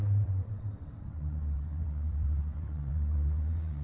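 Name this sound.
cat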